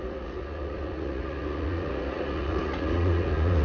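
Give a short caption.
A few light taps and clicks.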